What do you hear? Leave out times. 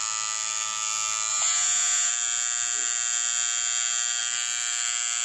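Daling DL-1097 cordless trimmer with a Wahl T-wide blade running with a steady buzz at about 6,600 rpm on its first speed.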